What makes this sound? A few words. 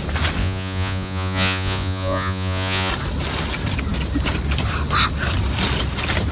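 insects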